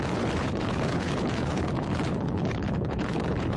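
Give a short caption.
Wind buffeting a phone's microphone held out of a moving car's window: a loud, steady rushing rumble that the uploader calls awful.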